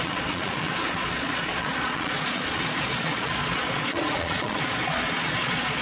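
Capsicum and potatoes sizzling in oil in a steel pan on an induction cooktop, a steady hiss over a low hum. A few clicks and knocks of steel utensils against the pan come about four to five seconds in.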